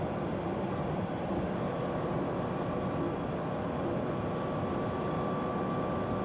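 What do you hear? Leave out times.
Loud, steady noise of a semi-truck running, heard inside its cab, with a faint steady whine.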